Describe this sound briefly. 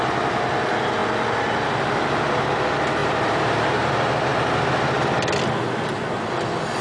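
Engine and road noise of a moving vehicle, heard from on board: a steady hum.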